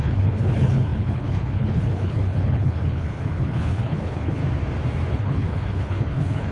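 Toronto Rocket subway train running through a tunnel, heard from inside the car: a steady low rumble of wheels on rails.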